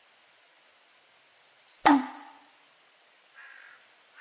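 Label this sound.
crow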